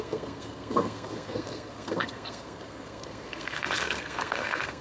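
Puppies scrambling on a wooden porch deck: a few short isolated sounds, then a run of quick scratchy clicks near the end from paws and claws on the boards and rubber mat.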